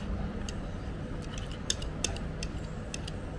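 Porcelain soup spoon and chopsticks clinking and tapping against a ceramic plate in a dozen or so light, irregular clicks, over a steady low rumble of road traffic.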